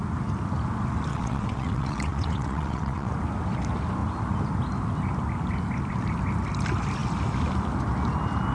evening sounds at Habneeme beach near Tallinn
Harjumaa, Estonia, 17 May 2010